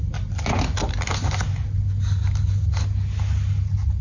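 A page of a picture book being turned by hand: a soft paper swish about three-quarters of a second in, then a few light rustles and taps. A low steady hum runs underneath.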